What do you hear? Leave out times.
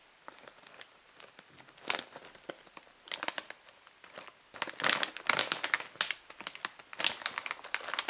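Foil snack bags crinkling and rustling as they are handled, in irregular bursts.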